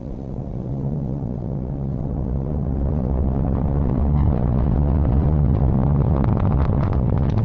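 Ariane 5 rocket's solid boosters and Vulcain main engine in flight: a deep rumble that grows steadily louder, with crackling coming in over the last couple of seconds.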